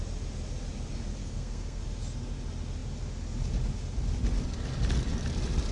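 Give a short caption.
Light aircraft's piston engine and propeller running steadily, heard from inside the cockpit with a low rumble.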